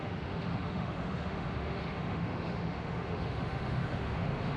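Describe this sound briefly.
Airbus A320 airliner's jet engines running steadily at low power as the plane taxis onto the runway before its takeoff roll, a smooth even hum without any spool-up.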